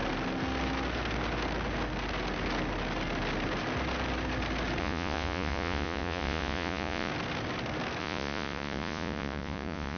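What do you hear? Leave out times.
Onboard sound of a Juno SSE CN LMP-CN sports prototype's Honda 2.0-litre racing engine pulling hard.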